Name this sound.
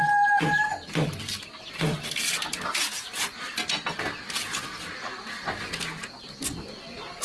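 knife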